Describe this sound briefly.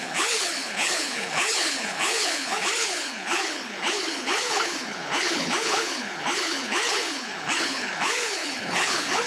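Several small, high-revving nitro RC car engines, their overlapping pitches rising and falling again and again as the cars accelerate and brake around the track.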